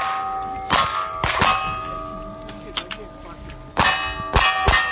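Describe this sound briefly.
Gunshots with steel plate targets clanging and ringing after each hit, about ten in two quick strings.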